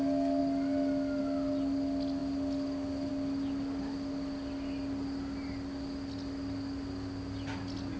Cuines, the bells, 7am.
Minidisc recording from 1999.